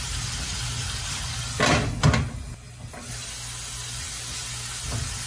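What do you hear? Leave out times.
Spice paste with a little water sizzling in a frying pan, a steady hiss.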